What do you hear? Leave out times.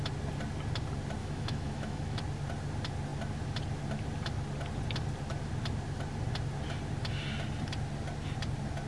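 A car idling with a steady low hum while the hazard-light flasher ticks evenly over and over.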